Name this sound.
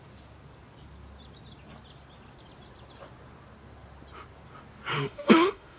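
cough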